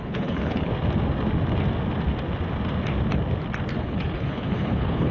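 Steady rain falling, with scattered sharp ticks of single drops landing close to the microphone over a continuous low rumble.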